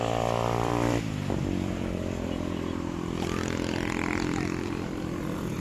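A small engine running steadily. Its note grows louder, then changes abruptly about a second in, and it keeps running at a steady lower pitch.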